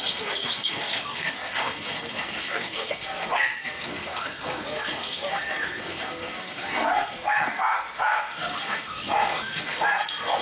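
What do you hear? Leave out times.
SilkyTon and HavaTzu puppies yapping and whining in short, high-pitched bursts as they play-fight, over a rustle and scratching of shredded paper bedding under their paws.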